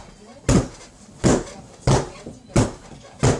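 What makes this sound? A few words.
thumping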